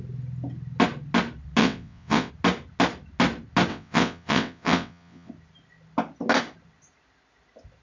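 Sharp knocks on a hard object, about a dozen in an even run at roughly three a second, then two more after a short pause, most likely the wooden handle of a homemade dowsing wand being tapped by hand.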